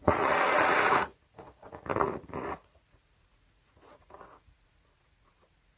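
Needle and thread being drawn through fabric stretched taut in an embroidery hoop: a small click as the needle goes through, then a zipping rasp of the thread for about a second. Shorter rasps follow around two seconds in, and a fainter one a couple of seconds later.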